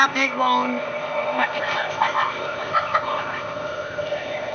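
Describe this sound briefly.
Steady hum of running industrial machinery, holding several constant tones.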